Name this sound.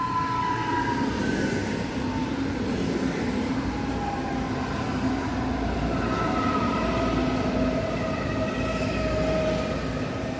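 train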